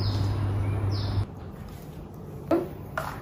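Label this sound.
room tone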